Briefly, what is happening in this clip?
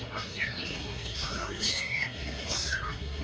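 Many caged birds calling at once: a dense, steady din of short chirps, whistles and squawks overlapping throughout, over a low steady hum.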